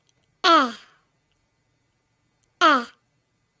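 A voice saying the short vowel sound 'eh', the letter sound for 'e', twice, about two seconds apart; each is a brief syllable that falls in pitch.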